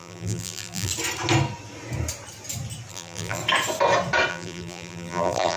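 A few light clatters and knocks of kitchen utensils in three short clusters, about half a second in, about three and a half seconds in and near the end, over a faint low rumble.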